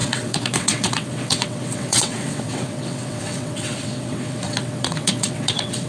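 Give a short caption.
Typing on a computer keyboard: irregular runs of key clicks.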